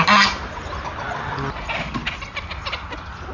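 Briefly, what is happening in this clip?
Flock of domestic geese honking.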